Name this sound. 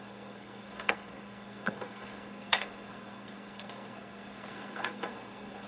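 pencil on paper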